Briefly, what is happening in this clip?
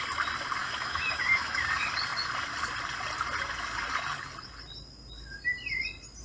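Nature ambience.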